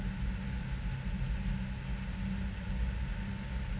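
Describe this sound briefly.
Nissan Patrol GR engine running steadily at cruising speed, a low drone with tyre and wind noise, heard from the bonnet.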